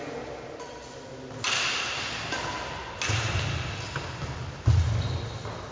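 Badminton rally: three sharp racket strikes on the shuttlecock, about a second and a half apart, each ringing on in the reverberant hall, the later two with heavy thuds of feet on the wooden court.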